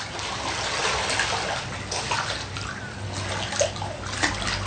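Pool water splashing and sloshing as two people wrestle in it, a steady wash of churned water with a few sharper splashes.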